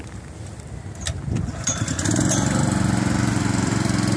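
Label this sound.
water pump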